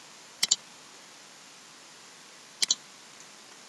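Two computer mouse-button clicks, each a quick press-and-release double tick, one under a second in and the other about three seconds in. The rest is near silence.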